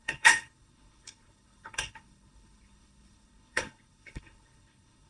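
Metal pie server clicking against a ceramic plate: five or six separate sharp clicks at uneven intervals, the loudest about half a second in.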